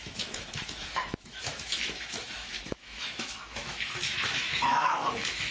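Small dog whining briefly, once about a second in and again more strongly about four and a half seconds in. Constant clicking and scraping runs underneath as it plays with a treat-dispensing ball.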